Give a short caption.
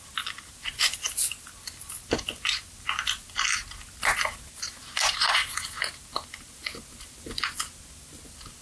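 Black origami paper being folded and tucked by hand into a cube unit.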